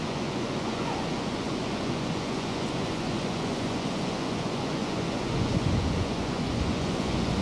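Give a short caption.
A steady, even rushing noise.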